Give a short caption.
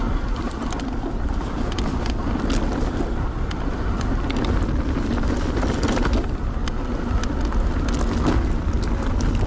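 Mountain bike riding over stony singletrack: the tyres roll over loose rock and gravel and the bike rattles with many small clicks, under a steady rumble of wind on the microphone.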